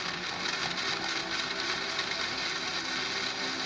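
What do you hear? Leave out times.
An ordinary (not high-speed) countertop blender runs steadily, grinding shredded coconut with water into coconut milk.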